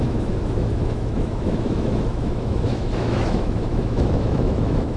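Wind rushing over the microphone of a Kawasaki Ninja ZX-12R at road speed, over a steady low drone from its inline-four engine. About three seconds in, a brief louder rush rises and fades.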